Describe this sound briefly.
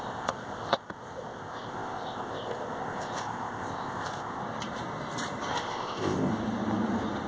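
Steady background traffic noise from a street below.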